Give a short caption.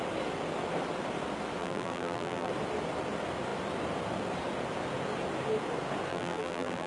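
A steady, even hiss of background noise.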